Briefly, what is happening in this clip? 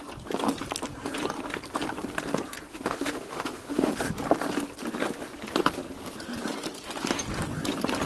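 Mountain bike clattering over rough ground, with irregular clicks and knocks from the bike and its tyres on stones over a steady low hum.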